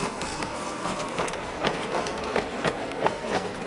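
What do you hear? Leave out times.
Model train running on its track, with a busy, irregular clatter of clicks from the wheels and mechanism.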